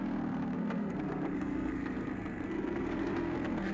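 Two-stroke dirt bike engine running at a steady, fairly even speed while under way, its pitch rising slightly near the end.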